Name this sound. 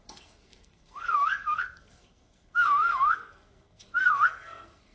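whistling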